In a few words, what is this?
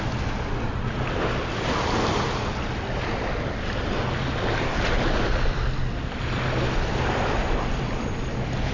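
waves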